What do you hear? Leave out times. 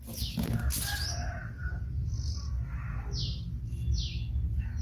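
A small bird chirping.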